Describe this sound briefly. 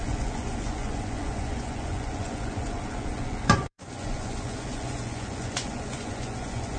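Chopped ginger, garlic and spring onions sizzling in hot oil in a nonstick wok, with the spatula stirring and scraping through them.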